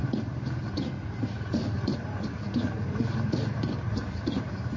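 Curved metal scraper stirring hot sand around a roasting corn cob in a clay pot, in short scraping strokes about three a second, over a low steady hum of street traffic.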